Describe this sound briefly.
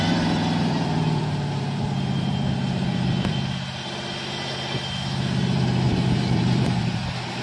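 A Jeep's engine revving and labouring as it drives through deep water, the note rising and falling with the throttle.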